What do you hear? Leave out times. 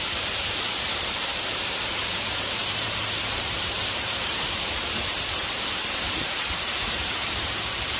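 Large waterfall: falling water and spray making a steady, even rush of noise.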